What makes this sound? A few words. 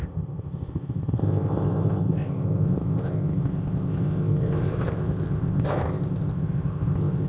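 motorcycle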